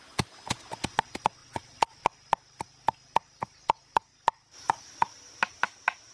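Pestle pounding chilies, garlic and salt in a mortar: a steady run of sharp knocks, about four a second, stopping about five and a half seconds in.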